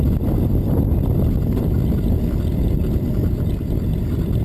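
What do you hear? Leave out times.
Steady rumble of wind buffeting the microphone, mixed with tyre and road noise from a bicycle riding along a paved trail.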